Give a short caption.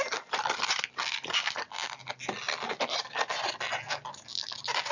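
Inflated white 160 latex modelling balloon rubbing and scraping against itself and the fingers as it is twisted into small bubbles by hand, in a quick, irregular run of short scrapes.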